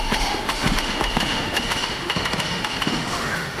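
Children's feet galloping on a wooden stage floor: a quick, irregular patter of knocks, with a low rumble from the boards in the first second or so.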